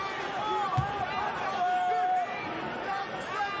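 Arena crowd murmur with several voices calling out from the bench, counting off the seconds of a free-throw routine, and one held call near the middle. A single thump about a second in.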